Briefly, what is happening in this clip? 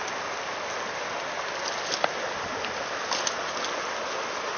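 Footsteps over loose shale and flat creek stones, with scattered sharp clicks of stone knocking on stone, over the steady rush of a shallow stream.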